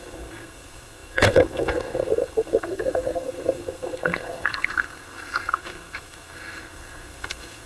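Underwater speargun shot: two sharp snaps close together about one and a half seconds in, followed by a few seconds of underwater rustling and small ticks, then scattered faint clicks.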